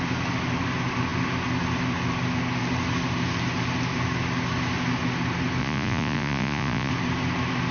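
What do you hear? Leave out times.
Steady engine drone with a constant low hum, typical of fire apparatus running at the scene.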